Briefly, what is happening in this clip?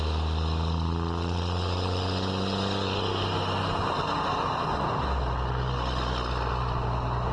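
12-valve Cummins 5.9-litre inline-six diesel running through a 4-inch straight pipe under load while towing a tractor uphill, a loud, deep, steady drone.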